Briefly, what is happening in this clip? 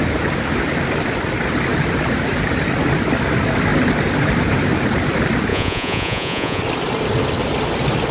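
Steady rain falling on a pond, mixed with a constant rush of running water from the garden's falls.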